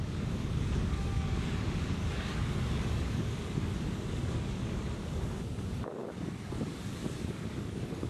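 Heavy shore-break surf crashing and washing, with strong wind buffeting the microphone.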